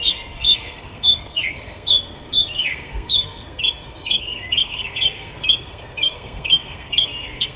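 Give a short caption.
Brown thrasher singing.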